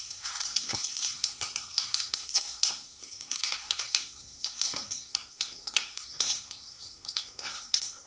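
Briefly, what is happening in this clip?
Cumin seeds, dried red chillies and a bay leaf crackling and sizzling in hot oil, with many small pops, starting just after the spices go in. This is the tempering (tadka) stage of the curry.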